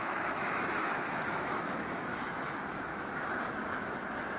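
Military jet aircraft flying overhead: a loud, steady engine roar that eases slightly near the end.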